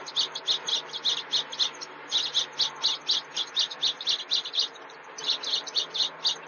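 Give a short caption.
House finch nestlings begging for food.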